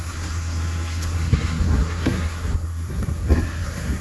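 Nearby engine idling with a steady low hum, with wind buffeting the microphone in uneven low thumps from about one and a half seconds in.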